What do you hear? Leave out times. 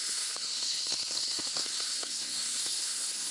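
Angle grinder running with an abrasive disc against a thin strip, giving a steady high hiss over a faint motor whine, with scattered scratchy clicks as the disc works the strip.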